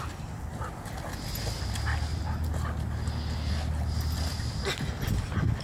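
Two dogs play-wrestling: low play-growling and the scuffle of paws in wood chips, with a few louder scuffles near the end.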